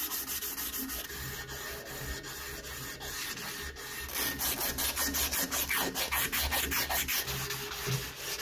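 Strip of abrasive cloth being drawn back and forth around a brass faucet spout held in a vise, hand-sanding the metal. The rubbing strokes are lighter at first, then from about halfway through become louder and quicker, about four a second, and stop just before the end.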